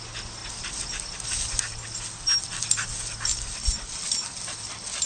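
A dog and a walker moving through tall leafy field plants: irregular rustling and brushing of the foliage, with a dull thump about three and a half seconds in.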